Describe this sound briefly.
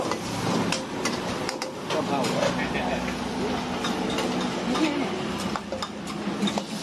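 Yellow wheat noodles sizzling in a wok over a high gas flame, with a metal utensil scraping and knocking against the wok many times as the noodles are tossed in a fast stir-fry.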